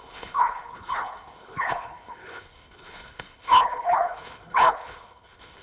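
A squirrel dog barking treed at a tree, a string of short barks with the three loudest coming in the second half, signalling that a squirrel is up the tree.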